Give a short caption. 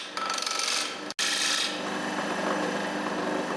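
Record Power woodturning lathe running while a gouge roughs a square wood blank round, the cutting coming in rapid, irregular bursts of scraping.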